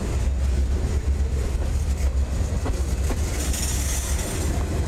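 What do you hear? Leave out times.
Freight train's covered hopper and tank cars rolling past close by: a steady low rumble of wheels on rail, with four brief high-pitched squeals spread through the passage.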